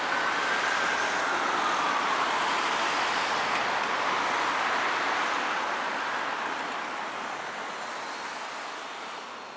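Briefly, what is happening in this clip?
Emergency vehicle siren.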